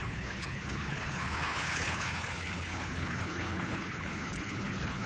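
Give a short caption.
Road noise inside a moving car: steady engine hum and tyre rumble from cruising on a highway.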